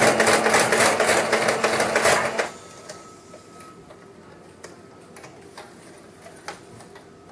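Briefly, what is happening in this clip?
Singer electric sewing machine running a straight stitch at speed.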